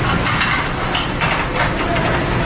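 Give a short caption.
Commercial conveyor dish machine running steadily, with plates, pans and dish racks clattering and knocking at the dish station.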